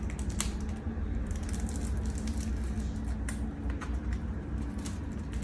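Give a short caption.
Plastic CD jewel cases being handled and unwrapped: faint crinkling and small plastic clicks and taps.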